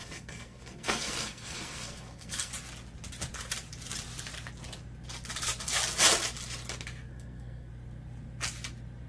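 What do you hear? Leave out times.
A cardboard box of Topps Chrome baseball cards being opened and its foil card packs handled and torn open: scattered bursts of tearing, rustling and crinkling wrapper.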